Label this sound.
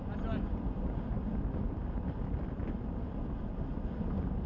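wind noise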